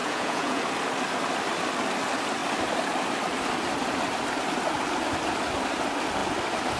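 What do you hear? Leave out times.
Small rocky stream rushing and splashing over stones in a steady, loud flow.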